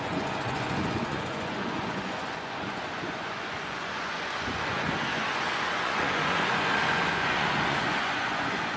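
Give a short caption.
Boeing 777 on final approach with its gear down, its twin jet engines giving a loud, steady roar with a faint whine above it.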